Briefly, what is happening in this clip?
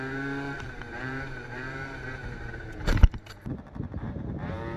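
Two-stroke 50cc engine of a Genuine Roughhouse R50 scooter revving up and falling back over and over as the rider blips the throttle for wheelies, with a few sharp knocks along the way.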